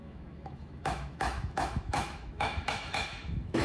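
Hammer striking the pinion shaft of a BMW R1100GS bevel box (final drive), eight sharp metallic knocks in quick succession, about three a second, each with a short ring.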